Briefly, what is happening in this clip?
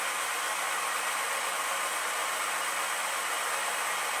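Bridgeport milling machine running steadily with its spindle turning: an even mechanical hum and whir with a hiss.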